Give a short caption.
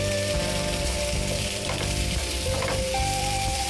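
Chopped potatoes and capsicum sizzling in a hot frying pan while a wooden spatula stirs them, with scattered scrapes and knocks of the spatula against the pan.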